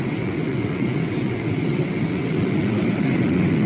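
Car wash machinery running: a steady mechanical rumble and whir.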